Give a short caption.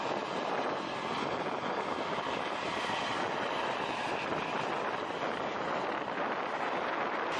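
Mercedes-Benz bus's diesel engine running as the bus drives, heard from close behind it as a loud, steady mechanical noise.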